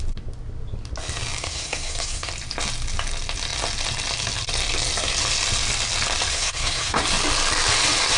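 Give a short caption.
Peanuts, green chillies and curry leaves sizzling in hot oil in a nonstick kadai, while a spatula stirs and taps against the pan.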